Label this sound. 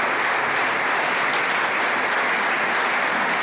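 applause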